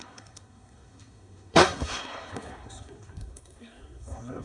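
A single gunshot about two seconds in: a sharp crack that rings off over about half a second. A voice speaks briefly near the end.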